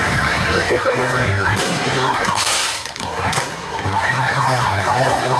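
Car alarm sounding, first a fast up-and-down warble, then a run of quick repeated whistling sweeps. Two sharp firework bangs come about one and three seconds in.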